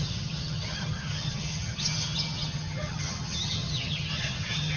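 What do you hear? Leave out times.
Outdoor forest ambience: birds chirping now and then over a steady low rumble.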